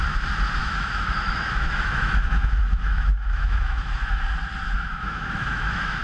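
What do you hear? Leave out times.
Wind buffeting the microphone of a skier's camera during a downhill run, a steady low rumble, with the continuous hiss and scrape of skis sliding over packed snow, swelling and easing as the run goes on.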